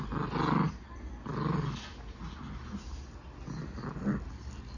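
Small dog growling in play as it tugs at a plush toy held in a hand. It comes in short growls, the loudest in the first two seconds, with weaker ones later.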